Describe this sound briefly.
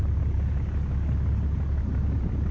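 Motorboat under way.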